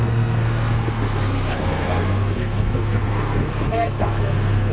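A boat's engine running steadily, heard from on board as a low, even hum, with faint voices over it.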